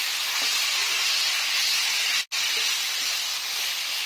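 Sliced onions with ginger-garlic paste and green chillies sizzling in hot oil in a large aluminium pot as they are stirred. The ginger-garlic paste is being sautéed until its raw smell goes. A steady hiss that cuts out for an instant about halfway through.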